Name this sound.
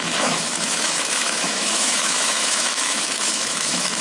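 frying meat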